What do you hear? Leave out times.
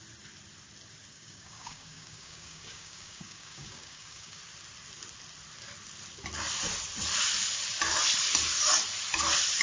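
Onion-and-spice masala frying in a kadhai.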